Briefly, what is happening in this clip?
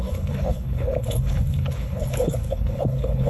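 Handling noise from a phone carried while walking.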